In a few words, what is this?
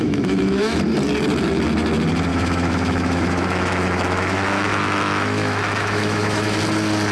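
race car engine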